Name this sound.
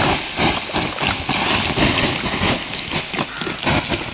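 footsteps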